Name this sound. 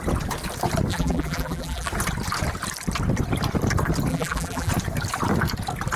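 wind noise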